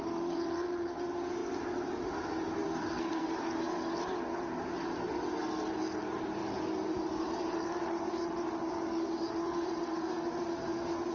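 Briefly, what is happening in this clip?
Race cars' engines running in a pack around the short oval track: a loud, steady drone with a strong, even hum that hardly rises or falls.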